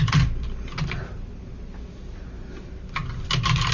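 Computer keyboard typing: a few keystrokes in the first second, a pause, then more keystrokes near the end, as a reply is entered at a terminal prompt.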